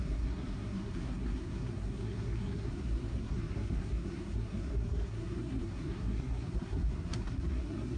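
Inside the cabin of a taxiing Boeing 757-200: a steady low rumble from the idling jet engines and rolling airframe, with a steady hum above it. Two faint clicks come near the end.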